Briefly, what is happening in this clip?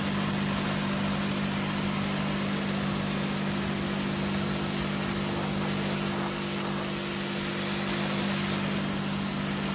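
AVA P80 electric pressure washer running, its pump motor humming steadily while the water jet hisses against the vehicle's panels, rinsing off snow foam.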